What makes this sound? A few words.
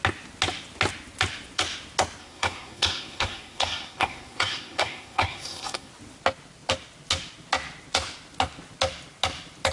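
knife chopping wood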